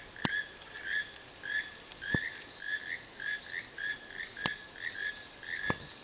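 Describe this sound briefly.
Toucans calling.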